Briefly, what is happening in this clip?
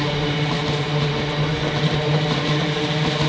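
Container freight train's wagons rolling past at speed: a steady rolling rumble of steel wheels on the rails, carrying a hum of several steady tones.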